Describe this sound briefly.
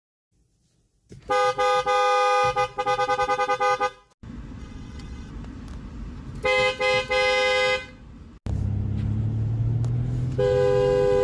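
Car horns of several different cars sounded in turn from the driver's seat, including a Toyota, a Porsche and a Mercedes-Benz. Each is a two-note horn, given long held blasts and quick repeated taps, with a low engine rumble between some of them.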